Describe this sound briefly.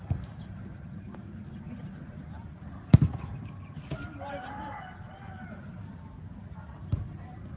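A soccer ball being kicked in a shot-stopping drill.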